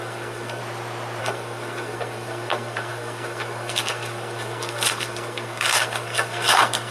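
Hockey trading cards being handled and flicked through by hand: soft scattered clicks and rustles, growing into louder clusters in the second half.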